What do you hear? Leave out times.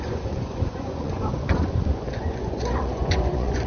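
Downtown outdoor ambience.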